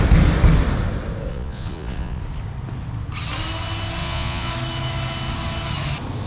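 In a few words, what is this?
screw gun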